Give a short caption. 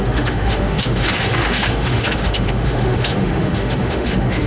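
Printed paper sheets being handled and leafed through, giving a few short crackles of paper.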